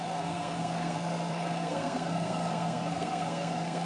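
CNC router spindle running steadily as a small flat-ended cutter mills a gear from clear acrylic sheet, with an air jet hissing at the cutter to clear the chips.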